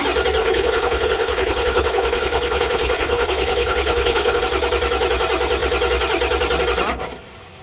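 A 7.3 L Power Stroke V8 diesel being cranked over on its starter with the valve covers off, in a steady, rhythmic chug that cuts off about seven seconds in without the engine catching. It is a crank-no-start: a high-pressure oil leak past the blown O-rings of the number three injector keeps injection oil pressure from building.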